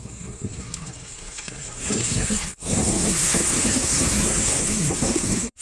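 Marinated pork neck frying in butter in a nonstick pan, sizzling steadily; the sizzle gets much louder about one and a half seconds in and briefly cuts out twice.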